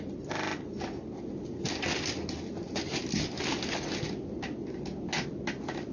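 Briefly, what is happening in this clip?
Small clicks, scrapes and snaps of a computer keyboard's plastic parts and metal stabilizer wires being handled and pried off by hand.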